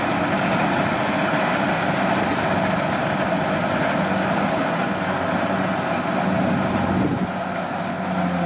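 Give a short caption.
Kubota DC70 Plus rice combine harvester running steadily under working load, its diesel engine and machinery giving a continuous drone.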